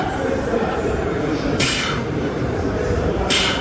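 Indistinct voices and room noise in a large gym hall, with three short hissing swishes: a brief one at the start, one about two seconds in and one near the end.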